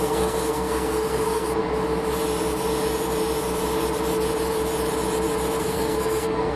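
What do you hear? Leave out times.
Airbrush painting setup running: a small motor's steady hum under an even airy hiss.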